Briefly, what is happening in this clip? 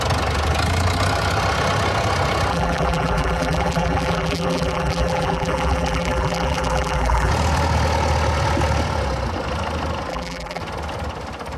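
Case 830 pull tractor's engine running as the tractor drives slowly.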